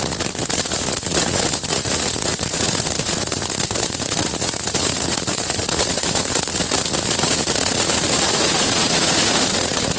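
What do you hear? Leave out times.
Anar (cone fountain firework) spraying sparks.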